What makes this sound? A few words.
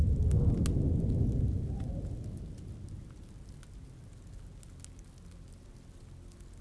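thunder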